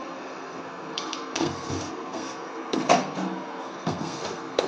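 A few light knocks and clicks of a spoon and kitchen utensils being handled around a pan on the stove, over a steady low hiss.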